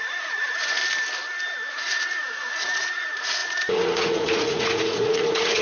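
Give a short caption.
Upright vacuum cleaner running with a steady motor hum as it picks up confetti dots off a rug.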